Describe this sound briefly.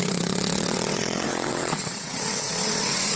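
Dirt go-kart engine running hard at speed.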